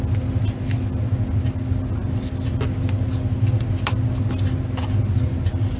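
Light handling of paper and foam tape: fingers pressing and rubbing layered strips down on a card, with a few short, sharp ticks about once a second, over a steady low hum.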